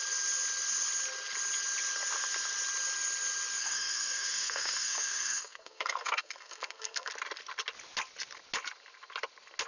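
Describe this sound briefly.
Electric heat gun running with a steady, high hiss and a faint steady tone, warming a vinyl convertible rear window.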